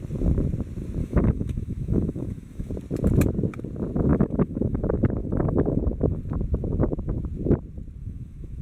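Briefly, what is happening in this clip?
Wind buffeting the microphone throughout.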